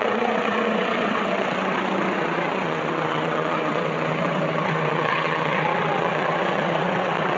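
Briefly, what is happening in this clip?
A pack of short-track race trucks running at speed around an oval: a loud, steady drone of many engines, with their pitches wavering up and down as the trucks pass and change speed.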